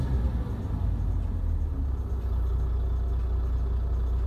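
Heavy truck's diesel engine idling, heard from inside the cab. It settles into a steady low rumble about half a second in. The engine is running with low oil pressure showing on the gauge, which the driver suspects is a faulty sensor.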